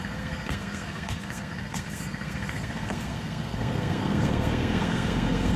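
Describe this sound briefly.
About eight sharp, irregular knocks of a stick or pole tamping earth around the base of a bamboo post.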